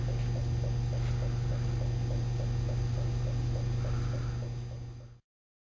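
Steady low electrical hum from the supply powering a homemade hydrogen electrolysis cell that has just been plugged back in, with faint ticks about four times a second. The sound fades out about four and a half seconds in.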